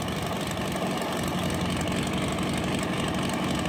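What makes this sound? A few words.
aircraft engine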